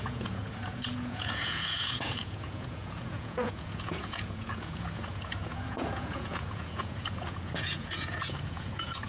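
Close-up eating sounds: crispy pig leg torn apart by hand and chewed, with many short crunchy clicks and crackles. A few light clinks of a spoon against a bowl come near the end.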